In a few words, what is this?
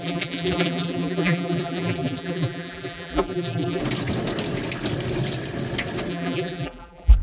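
knife chopping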